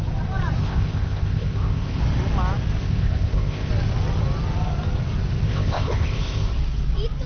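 Steady low rumble of a car moving slowly in congested street traffic, with faint voices of people nearby.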